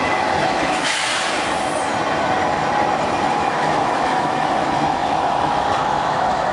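Freight train of covered hopper cars rolling past close by, a steady rumble of wheels on rail with a steady ringing tone and a brief, sharper high-pitched rush about a second in. A Union Pacific diesel locomotive passes in the second half.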